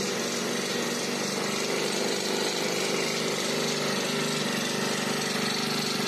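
Small 30cc four-stroke petrol engine running steadily, a constant buzzing tone.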